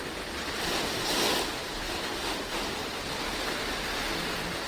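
Heavy rain on a car and its tyres hissing on the wet road, heard from inside the car as a steady rushing noise that swells briefly about a second in.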